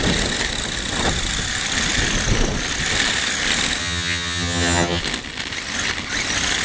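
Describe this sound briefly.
HSP radio-controlled car driving fast on asphalt, heard from a camera riding on its chassis: loud road and wind noise from the tyres and air, with a high motor whine that rises and falls with speed.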